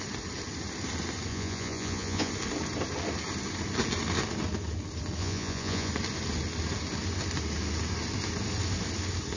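Gas burner flame running steadily under marinated chicken tikka skewers, with sizzling from the meat charring over the open flame on a wire roasting net.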